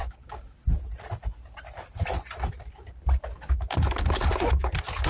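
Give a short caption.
A fleece cage liner being spread and smoothed out by hand.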